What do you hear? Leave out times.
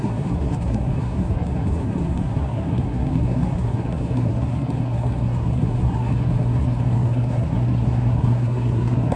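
Boat outboard motor idling steadily, a low even hum over a steady rushing background.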